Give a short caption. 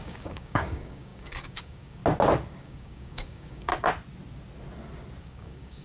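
Short metallic clicks and clinks of pliers and an Allen wrench against a washer motor's steel pulley as the pulley's set screw is loosened and the pulley is worked off the motor shaft.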